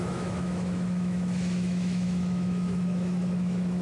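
Steady machine hum with one constant low tone, holding level throughout. A faint hiss swells briefly about halfway through.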